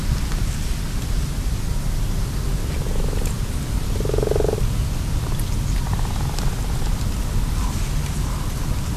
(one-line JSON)
{"title": "Malton, UK - frogs and toads ...", "date": "2022-03-12 21:52:00", "description": "common frogs and common toads ... xlr sass to zoom h5 ... time edited unattended extended recording ...", "latitude": "54.12", "longitude": "-0.54", "altitude": "77", "timezone": "Europe/London"}